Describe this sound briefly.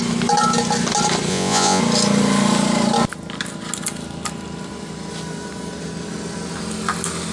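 Metal hand tools clinking as they are rummaged in a tool bucket, with a steady low hum behind.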